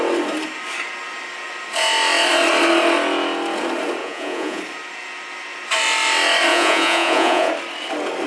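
Small wood lathe running while a hand-held turning tool cuts a spinning wooden spindle. The tool bites in twice, about two seconds in and again about six seconds in, and each loud cutting pass lasts about two seconds over the lathe's steady running sound.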